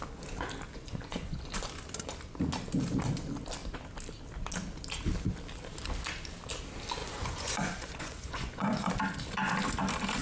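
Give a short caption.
Masala Maggi instant noodles being eaten: cutlery clinking and scraping on plates, with chewing and slurping.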